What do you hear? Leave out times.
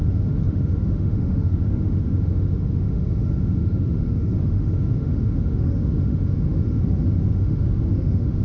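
Cabin noise inside a Boeing 777-200ER during the climb after takeoff: a steady deep roar of the twin jet engines and airflow, with faint steady humming tones over it.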